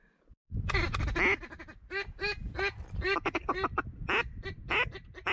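A rapid run of duck quacks, several a second, beginning about half a second in, over a low rumble.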